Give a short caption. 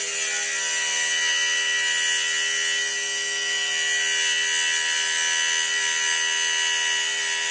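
Water-cooled stone bridge saw, its diamond blade cutting a strip of granite: a steady motor whine with a harsh grinding hiss.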